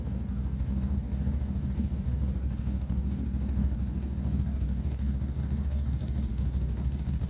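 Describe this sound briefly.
Ducati Hypermotard 821 SP's 821 cc Testastretta L-twin engine idling steadily.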